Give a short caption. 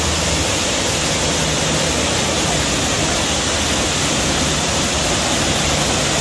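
Waterfall pouring over a sandstone ledge into a rock pool.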